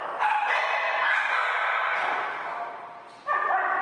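Dogs barking in a tiled room, each bark ringing on in the echo: a run of loud barks in the first two seconds that slowly fades, then another bark about three and a half seconds in.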